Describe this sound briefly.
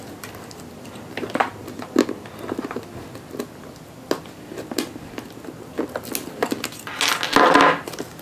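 Clear plastic shrink wrap being picked at, torn and peeled off a cardboard product box, with intermittent crinkling and small taps on the cardboard.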